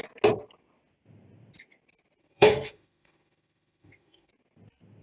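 Darts being pulled out of a Winmau Blade 5 bristle dartboard, with a few sharp clicks, then a single dart thudding into a board about two and a half seconds in, and another knock near the end.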